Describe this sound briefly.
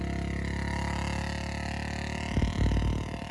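Royal Enfield Bullet single-cylinder motorcycle engine running and revving as the bike is ridden through shallow muddy water.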